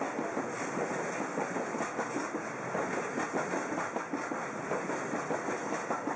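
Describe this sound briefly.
Koki 50000-series container flat wagons of a freight train, mostly empty, rolling past close by: a loud, steady wheel-on-rail noise with no break.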